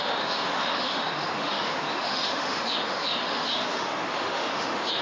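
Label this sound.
birds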